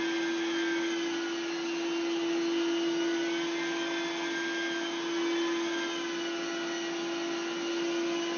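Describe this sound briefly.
Rotovac rotary carpet-extraction machine running steadily with its vacuum suction on. It gives a constant hum.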